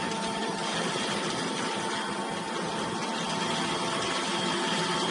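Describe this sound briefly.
Electric-motor-driven almond grinding mill running steadily: a constant whine over a dense mechanical noise.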